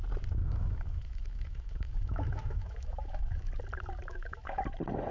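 Underwater water noise heard through a GoPro's waterproof housing: a low muffled rumble of moving water with scattered clicks and crackles, and gurgling, bubbling sounds through the second half.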